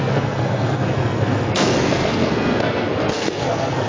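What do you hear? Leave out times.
Tank's diesel engine running steadily, with two sharp bangs.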